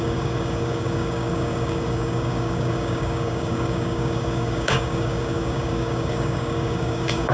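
A steady hum in the room, holding a few fixed pitches, with two short sharp clicks or taps: one about five seconds in and one about seven and a half seconds in.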